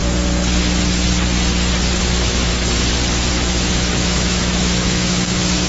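Steady hiss with a low electrical hum and no speech: background noise of the broadcast audio feed.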